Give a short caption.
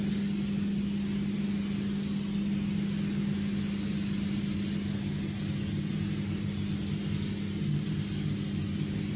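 Steady hiss of compressed air and a low hum inside a paint spray booth while a gravity-feed spray gun sprays paint onto a car's door jamb, with the booth's ventilation running.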